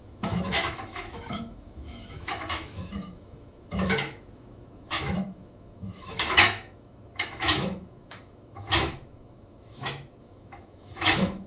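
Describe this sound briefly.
Fingers tapping and brushing across the wooden spindles of a spindle-back wooden chair, making light woody clicks and knocks.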